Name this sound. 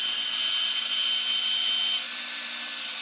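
disc sander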